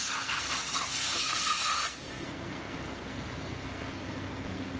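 A loud hiss for about two seconds, then a steady hum of running machinery with an even low tone.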